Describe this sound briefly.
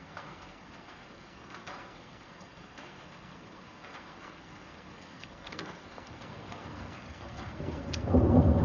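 Light rain pattering, with scattered single drops ticking on a surface.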